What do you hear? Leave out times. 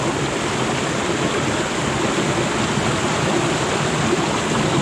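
Creek water rushing over rocks.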